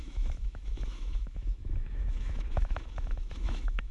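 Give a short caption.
Wind rumbling over a body-mounted action camera's microphone while snowboarding, with the board hissing and scraping through powder snow. There are scattered sharp knocks from the board hitting bumps.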